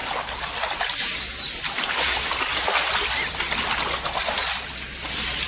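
Water splashing and sloshing, a steady busy wash of small splashes.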